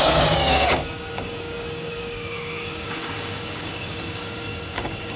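Cordless drill driving a screw through an aluminum door-jamb cover into the wood jamb: one burst of motor whine that rises as it spins up, holds, and stops after about a second. A faint steady hum follows.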